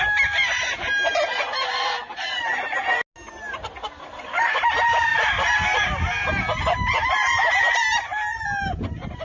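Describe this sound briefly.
Many gamefowl roosters crowing over and over from nearby pens, their calls overlapping one another, with clucking in between.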